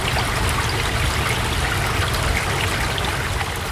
Compton Spring/Town Branch Tributary, Bentonville, Arkansas, USA - Shore Lunch
Recording of Compton Spring/Town Branch Tributary near Shore Lunch artwork from Art Trail
Arkansas, United States, 22 April 2022